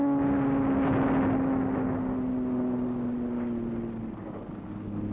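Dive bomber's radial engine droning with a slowly falling pitch, with the rush of a bomb blast about half a second in.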